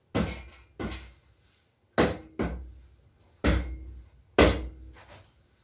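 About six sharp knocks of a mallet tapping a Honda K20A2 cylinder head down onto the engine block to seat it. The knocks come irregularly over about five seconds, the last one followed by a weaker tap, and some leave a short metallic ring.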